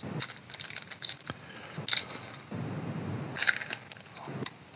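Foil trading-card pack being torn open and handled, crinkling in three short flurries with a single click near the end.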